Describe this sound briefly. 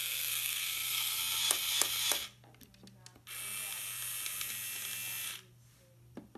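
Rokenbok radio-controlled toy bulldozer driven in bursts: its small electric motor and plastic gearbox whirring and rattling, stopping and starting.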